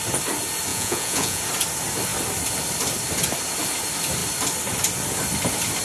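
Steam-hauled passenger train rolling along the track: a steady rumble and hiss, with irregular clicks and rattles of the wheels and cars.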